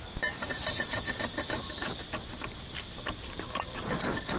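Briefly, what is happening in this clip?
Wood knocking and clattering as the heavy planks of a hand-built wooden lever press for squeezing sugarcane are handled and fitted together.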